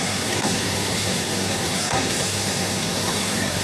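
Beef chunks and onions frying in a wide pan, a steady sizzle. A couple of light clicks, about a half and two seconds in, as the tongs touch the pan.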